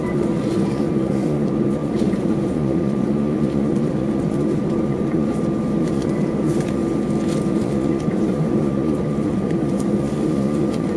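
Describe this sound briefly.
Steady cabin drone of an Airbus A320 standing on the ground with its engines running at idle: an even hum with a few constant tones in it, neither rising nor falling.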